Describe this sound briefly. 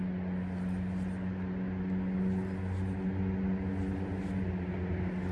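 A steady low engine hum at a constant pitch, slowly getting louder, over a steady hiss.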